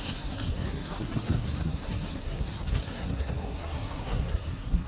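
Wind buffeting the camera microphone over the rumble of a steel-framed Orange P7 mountain bike's Maxxis Minion tyres rolling fast down a muddy, leafy trail, with scattered knocks and rattles as the bike hits bumps.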